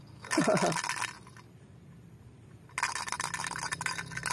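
Plastic chick-shaped toy rattle being shaken, giving a fast clinking rattle. It stops for about a second and a half midway, then starts again.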